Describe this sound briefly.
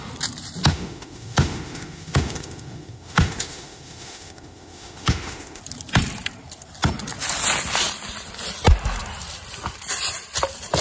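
Cold Steel Trail Boss axe with a hickory handle chopping into a small elm trunk.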